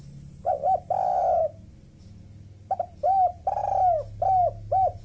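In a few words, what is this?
dove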